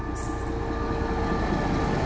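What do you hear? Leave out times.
LDH diesel-hydraulic shunting locomotive running under load with a train of LPG tank wagons, its engine rumble growing louder as it approaches and passes.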